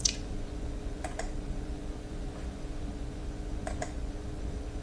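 Computer mouse button clicks: one click near the start, then two quick double clicks, a little over a second in and about four seconds in, over a steady low hum.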